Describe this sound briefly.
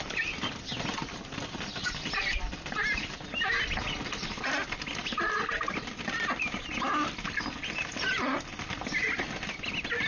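A flock of ducklings and an adult duck feeding on poultry pellets.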